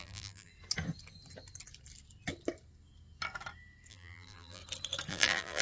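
Glass canning jar being handled with scattered clicks and scrapes as its metal lid comes off. About five seconds in, a jarful of jewelry and chains is tipped out onto a tray, clattering and jingling.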